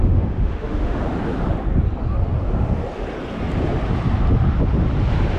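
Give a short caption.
Wind buffeting an action camera's microphone in uneven gusts, over waves washing on a sandy beach.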